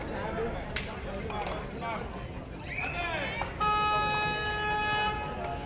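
Voices shouting over crowd noise, then a horn sounds one steady note for about a second and a half, louder than the shouting.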